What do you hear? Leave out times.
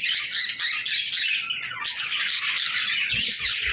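A flock of budgerigars chattering and chirping, many birds calling over each other in a dense, continuous, loud warble.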